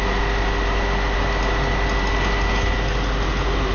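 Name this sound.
computer keyboard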